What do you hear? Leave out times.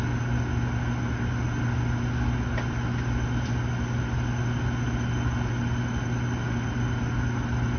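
Steady low hum from an E7-series shinkansen train.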